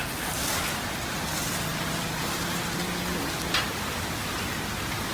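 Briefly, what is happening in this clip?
Several cats chewing raw chicken from metal dishes: faint wet chewing with a few small clicks, under a steady background hiss and a low hum.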